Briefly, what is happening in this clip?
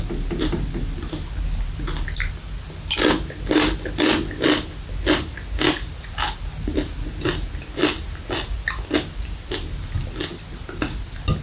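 A person chewing crunchy food close to the microphone.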